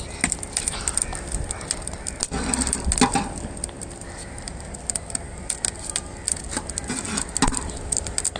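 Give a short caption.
Wood fire in a clay chulha crackling.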